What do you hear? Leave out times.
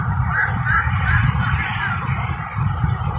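A flock of birds calling noisily and continuously, with a steady low rumble underneath.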